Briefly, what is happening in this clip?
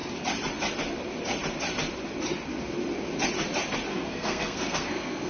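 Passenger coaches of an express train running past on metre-gauge track: a steady rumble with the wheels repeatedly clicking over rail joints.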